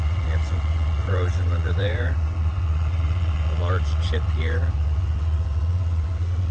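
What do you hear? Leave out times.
The Vortech-supercharged 3.8 L V6 of a 2008 Jeep Wrangler Unlimited idling, a steady low hum at an even level.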